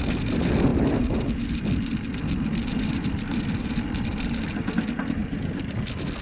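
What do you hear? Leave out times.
Bicycle riding along a cleared dirt trail: tyres crackling and rattling over the ground with a dense run of small clicks, and wind buffeting the microphone.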